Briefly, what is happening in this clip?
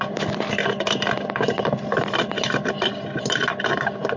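Metal spanner clicking and scraping on the rusty fixing nut and hose connectors under a basin mixer tap as they are undone: many sharp metallic ticks.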